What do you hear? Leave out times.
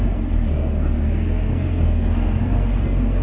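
Doosan DX55 mini excavator's diesel engine running steadily under working load as the hydraulic boom and bucket dig a trench. Its steady low drone carries throughout.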